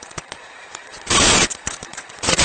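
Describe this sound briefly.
Workshop power tools.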